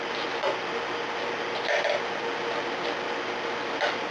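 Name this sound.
pan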